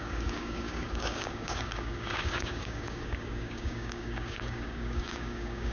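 Soft footsteps of feet in socks only, scuffing on a concrete sidewalk, with scattered short clicks and a faint steady hum underneath.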